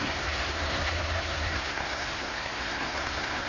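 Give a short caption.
Flour-dusted red snapper frying in a pan of hot oil.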